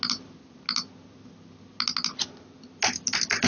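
Computer mouse and keyboard clicks: two quick double clicks, a few scattered clicks, then a short fast run of typing on the keyboard near the end.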